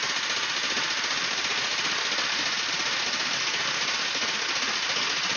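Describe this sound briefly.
Pneumatic riveting gun hammering in rapid, continuous blows on a hot steel rivet in a railway carriage's steel frame, knocking over and forming the rivet's domed head.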